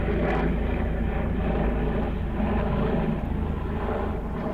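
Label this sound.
traffic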